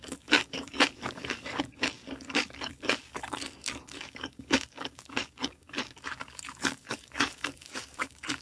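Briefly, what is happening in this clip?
A person chewing crunchy food close to the microphone: a dense run of crisp crunches and chews.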